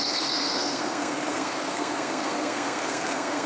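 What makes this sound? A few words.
bird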